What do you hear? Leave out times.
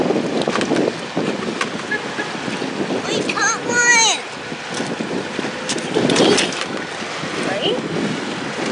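Wind on the microphone and shoreline ambience with indistinct voices.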